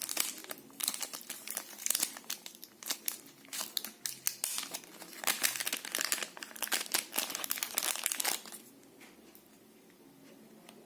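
Small clear plastic retail bag crinkling and rustling as it is handled and pulled open. The crinkling stops about eight and a half seconds in.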